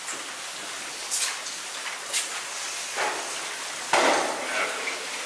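A few sharp knocks and clatters over a steady background noise, with a loud thud about two-thirds of the way through that fades over half a second.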